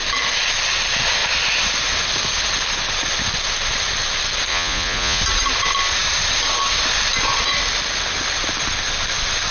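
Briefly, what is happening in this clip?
Bacon frying in a cast-iron skillet: a steady sizzle, with a few light clicks as tongs turn the strips in the pan.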